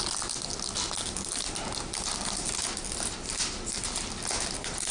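Shiny foil wrapper of a trading card pack crinkling and tearing as fingers pick at its sealed top seam, in many small crackles, with the loudest ones near the end.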